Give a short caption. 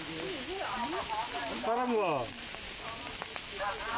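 Meat skewers sizzling on a grill, a steady hiss with a few sharp clicks.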